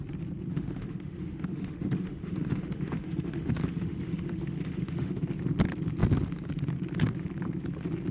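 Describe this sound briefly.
Steady low rumble of wind and handling noise on a handheld camera's microphone while walking.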